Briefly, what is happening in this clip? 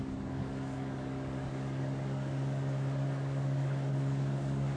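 Pontoon boat's outboard motor running at a steady cruising speed: a constant, even-pitched low drone, with wind and water noise around it.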